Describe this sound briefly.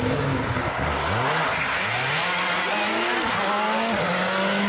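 Rally car engines.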